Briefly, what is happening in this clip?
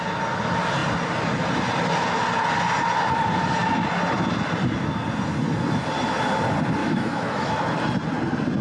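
Airbus A320-214's CFM56-5B turbofan engines at taxi thrust.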